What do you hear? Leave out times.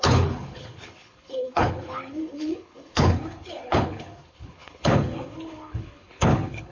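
Large kitchen knife chopping meat on a thick round wooden chopping block.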